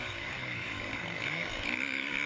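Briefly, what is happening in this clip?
A Honda motocross bike's engine, heard from on the bike, revving up and down as it is ridden hard over a dirt track, with wind rush.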